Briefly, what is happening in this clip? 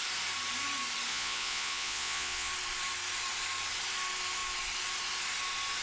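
Electric angle grinder with a hoof-trimming disc, running at speed and grinding down the horn of a cow's claw, with a steady high whine over the grinding noise.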